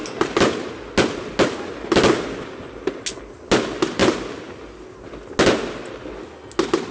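Rubro '4 Seasons' 100-shot fireworks cake firing: sharp bangs of shots launching and bursting in quick, irregular succession, with a short lull about two-thirds of the way through.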